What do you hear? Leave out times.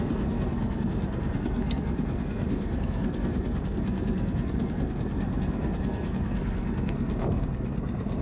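Small outboard motor of a solo fishing skiff running steadily at low speed, a continuous low hum.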